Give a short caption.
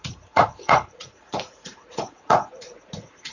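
Chutney being pounded by hand with a wooden pestle in a mortar bowl.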